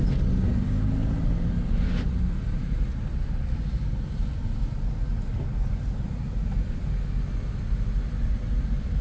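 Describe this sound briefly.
Car engine and road noise heard from inside the cabin in city traffic.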